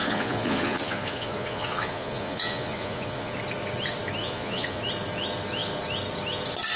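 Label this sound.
liquid pouring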